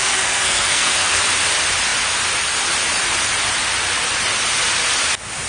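Steady, even hiss of water on a flooded street, with cars driving through the standing water; near the end it drops abruptly to a quieter hiss.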